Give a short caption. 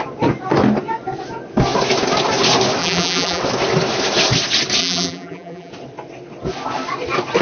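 Hand-washing dishes at a kitchen sink: the tap runs in spells, and a frying pan and the metal plates of a sandwich toaster clink and knock against the sink as they are scrubbed.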